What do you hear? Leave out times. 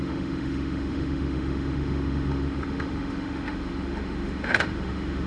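A steady low electrical or fan-like hum, with a few sharp clicks of small plastic toy pieces being handled and set down.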